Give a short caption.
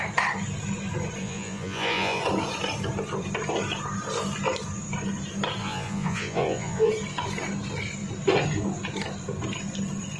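Mutton frying in cooking oil in an aluminium pressure-cooker pot, a steady sizzle as it is stirred with a wooden spoon, with occasional knocks of the spoon against the pot. The water has cooked off and the meat is at the bhuna stage, frying in the added oil.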